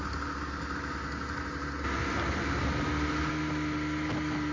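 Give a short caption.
Yamaha outboard motor running at speed, its note shifting to a new pitch a few times, with water rushing in the wake.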